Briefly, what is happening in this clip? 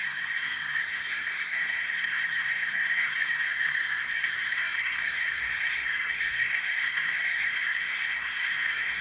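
Model trains running on a home layout's track.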